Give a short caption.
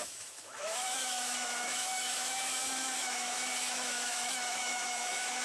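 Electric jet-surfboard drive unit, its brushless motor and jet pump blipped up and down several times.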